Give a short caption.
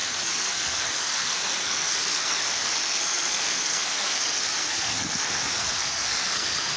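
Small waterfall pouring over a rock ledge and splashing onto the rocks and pool below: a steady rush of falling water.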